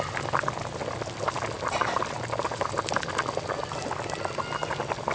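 Pot of beef stew boiling hard, with a dense crackle of bubbles popping at the surface, while a thin stream of liquid is poured into it. A steady low hum runs underneath.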